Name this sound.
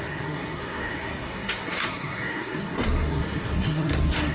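knocks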